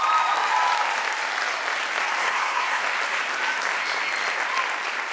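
Audience applauding steadily, with a few cheers rising over the clapping near the start.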